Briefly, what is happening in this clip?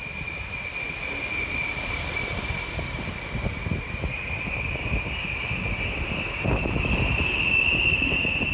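Regional passenger train running through a station platform without stopping.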